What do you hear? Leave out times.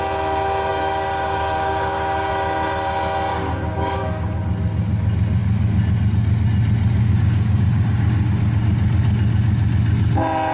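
CSX freight train's diesel locomotive sounding its multi-chime horn for a grade crossing.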